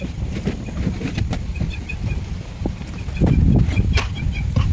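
Trowel taps and scrapes of cement rendering work on a concrete drain wall: scattered short knocks, with a louder clatter a little after halfway.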